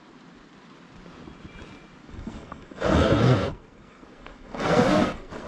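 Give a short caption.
A 72-volt Sur-Ron electric dirt bike ridden over wet grass and onto a woodland trail. Tyre, drivetrain and wind noise buffet the camera.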